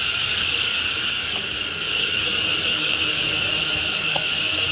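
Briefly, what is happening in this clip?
Steady, high-pitched insect chorus droning continuously, with no break.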